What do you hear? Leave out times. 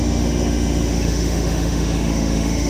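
Caterpillar 955 track loader's diesel engine running steadily as the machine moves.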